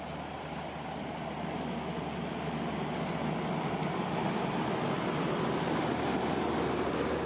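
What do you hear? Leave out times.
Outdoor air-conditioner condenser units running.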